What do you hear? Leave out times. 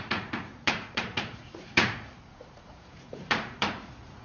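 Chalk tapping and scraping on a chalkboard as characters are written by hand.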